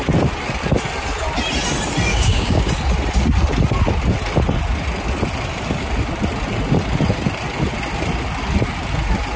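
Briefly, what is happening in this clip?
Wind buffeting the microphone of a camera on a moving bicycle, with rumbling road and tyre noise and small knocks from the ride.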